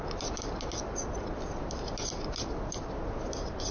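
A rapid, irregular run of short, crisp clicks, about fourteen in under four seconds, starting about a third of a second in, over a faint low steady rumble.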